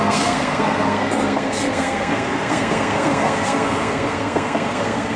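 Loud, steady rumbling background noise with faint voices in it, cutting in and out abruptly.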